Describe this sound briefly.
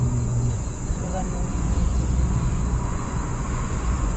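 Crickets chirring in a steady, unbroken high drone.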